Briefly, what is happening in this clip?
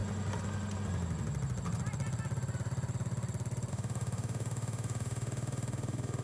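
Kubota DC-70 combine harvester's diesel engine running steadily under harvesting load.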